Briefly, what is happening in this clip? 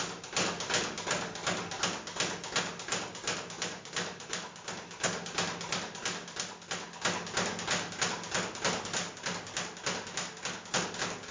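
Speed bag being punched in a fast, steady rhythm.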